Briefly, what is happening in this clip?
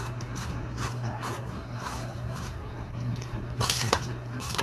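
Crisp, irregular crunches of someone biting into and chewing raw luffa gourd, over a steady low hum.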